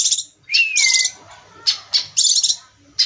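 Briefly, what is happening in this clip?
Caged kinoi songbird singing.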